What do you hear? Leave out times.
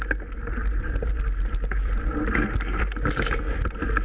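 Mountain bike riding along a rough dirt track through tall wheat, heard from a bike-mounted action camera: a steady low rumble of wind and track vibration on the microphone, with many small clicks and rattles as the bike jolts and stalks strike it.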